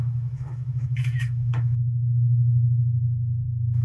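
A steady low hum runs throughout, with faint room noise and a brief high squeak about a second in. Halfway through, the room sound cuts out suddenly, leaving only the hum.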